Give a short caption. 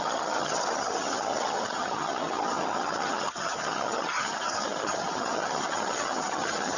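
Fast-moving flash floodwater rushing past close to the microphone: a loud, steady, churning rush of water.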